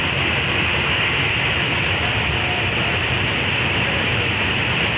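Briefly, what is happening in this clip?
Mountain river in spate, its muddy floodwater rushing past in a steady, loud roar of water.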